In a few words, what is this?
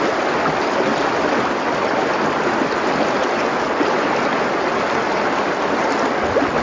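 frogs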